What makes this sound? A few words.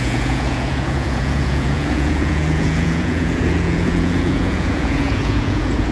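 traffic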